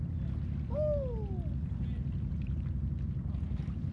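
Quad bike wading through waist-deep muddy water: a steady low rumble with water sloshing and churning around the machine. About a second in, a short call rises and then falls in pitch.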